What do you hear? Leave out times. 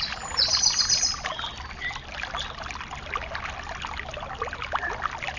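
Outdoor ambience: a steady trickling noise, like running water.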